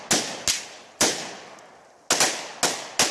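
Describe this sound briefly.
A line of shooters firing live rounds: about a dozen sharp gunshots at uneven intervals, some in quick pairs, each with a short echoing tail.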